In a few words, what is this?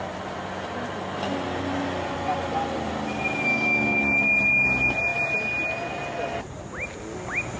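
truck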